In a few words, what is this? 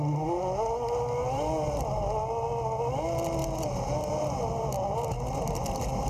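UTV engine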